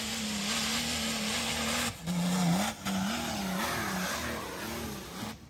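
Nissan Patrol with a swapped-in BMW M57 straight-six turbodiesel, running at high revs up a steep dirt climb, with its wheels spinning and spraying dirt. The revs hold high, then rise and fall again and again as the throttle is worked. The sound breaks off briefly twice, around two and two and a half seconds in.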